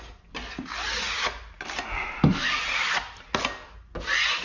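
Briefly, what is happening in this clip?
Metal taping knife drawn in repeated strokes down drywall tape bedded in wet joint compound, scraping off the excess mud. There are short sharp clicks between the strokes.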